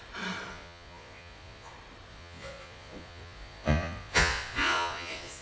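Two sharp knocks in quick succession about four seconds in, from a stainless-steel insulated water bottle being handled and set down; otherwise quiet room tone.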